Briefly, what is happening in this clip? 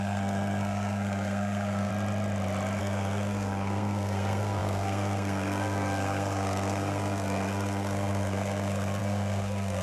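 Antique farm tractor engine running loud and steady.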